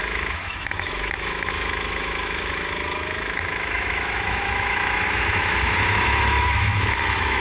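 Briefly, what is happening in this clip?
Go-kart engine heard from on board.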